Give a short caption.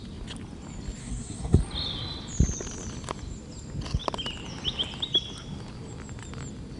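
Knife carving green willow, scattered small clicks and scrapes of the blade as the whistle's inner piece is thinned, with bird chirps in the background.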